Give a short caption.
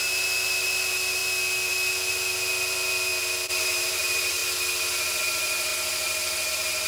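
Cordless drill running flat out at high speed, turning a new engine's oil pump through a priming tool to build oil pressure. It makes a steady high whine that sags slightly in pitch.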